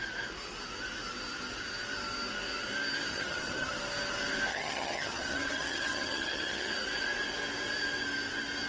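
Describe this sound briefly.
Hoover ONEPWR Evolve Pet cordless upright vacuum running at full power while pushed over a shag rug.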